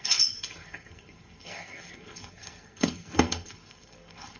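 Boiled noodles being handled with a utensil in a stainless steel strainer bowl during a cold-water rinse. There is a short wet splash near the start, then a few light knocks of the utensil against the steel about three seconds in.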